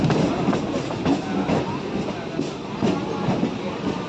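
Suburban electric multiple-unit train running, heard from an open doorway. Its wheels click irregularly, a few times a second, over rail joints and points.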